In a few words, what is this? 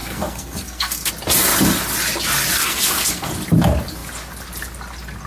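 water sprayer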